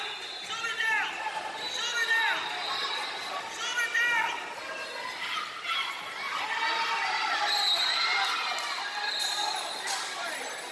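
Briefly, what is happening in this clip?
Wrestling shoes squeaking on the mat during a wrestling bout: many short squeaks, on and off throughout. Shouting voices and the din of a large hall lie under them.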